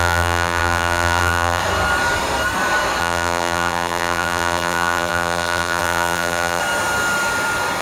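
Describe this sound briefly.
Handheld hair dryer running steadily: an even rush of blown air with a thin, steady motor whine above it.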